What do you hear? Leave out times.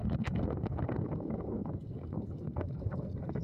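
Wind buffeting the microphone: a loud, uneven low rumble that rises and falls, with a few small knocks.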